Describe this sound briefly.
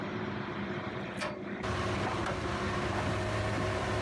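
Heavy diesel machinery running steadily, a constant drone, as a hydraulic log loader lifts and swings logs onto a log truck.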